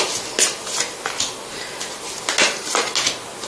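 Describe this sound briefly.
Tarot cards being handled and shuffled by hand: faint, irregular soft clicks and snaps of card stock, about a dozen in all.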